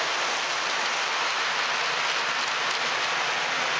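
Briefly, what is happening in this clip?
O gauge model trains running on metal track.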